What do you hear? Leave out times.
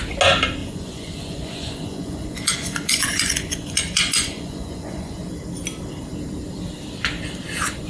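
Metal spoon clinking against small glass bowls while scooping and adding seasoning: one clear clink.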